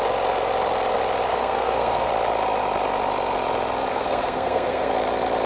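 Battery-powered 12 V portable air compressor running steadily with an even mechanical drone, inflating a car tyre through its hose.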